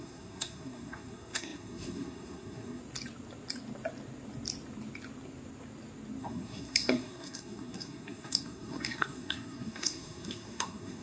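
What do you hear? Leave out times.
Close-miked chewing and wet mouth smacks of someone eating rice and fish curry by hand, with scattered short clicks and a few louder smacks, the loudest late on, over a faint steady low hum.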